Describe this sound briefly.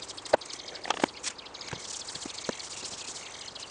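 Sharp wooden knocks and taps, a dozen or so scattered through, as a red-oak rocking-chair part is handled and hand-rubbed with wax on a wooden workbench. Underneath runs a steady outdoor background of fast chirping insects and birds.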